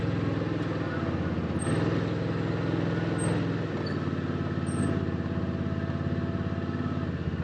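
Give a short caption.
Side-by-side UTV engine running at low trail speed.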